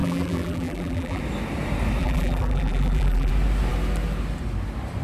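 Steady low mechanical rumble like a running motor, growing stronger about two seconds in.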